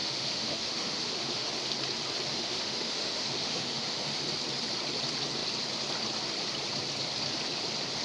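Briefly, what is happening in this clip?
Water pouring over a small river weir and splashing into the pool below, a steady even rush with no change.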